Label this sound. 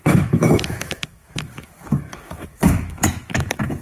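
emergency exit latch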